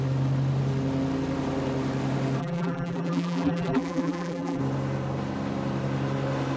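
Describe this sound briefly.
Dixie Chopper Blackhawk zero-turn mower's engine running steadily under load with the cutting blades engaged, mowing grass.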